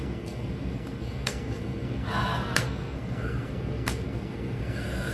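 A woman's heavy breath out close to the microphone about two and a half seconds in, with a few faint sharp clicks scattered through and a low steady hum underneath.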